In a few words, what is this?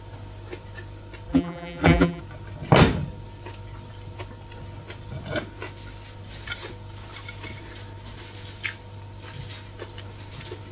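knocks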